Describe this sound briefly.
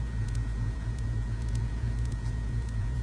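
Steady low rumble and hum of background noise.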